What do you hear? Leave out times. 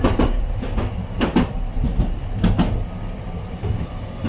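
Toden Arakawa Line tram running on its rails, heard on board: a steady low rumble with irregular clacks of the wheels over rail joints.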